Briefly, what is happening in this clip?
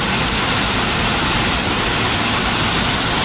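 Steady cabin noise inside a McDonnell Douglas MD-80 airliner descending on approach: rushing airflow over the fuselage mixed with the hum of its rear-mounted Pratt & Whitney JT8D turbofan engines, heard from a window seat.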